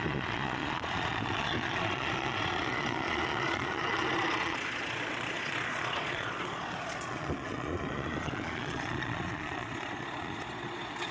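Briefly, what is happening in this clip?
Diesel tractor engine running steadily under load while pulling a tine cultivator through dry soil.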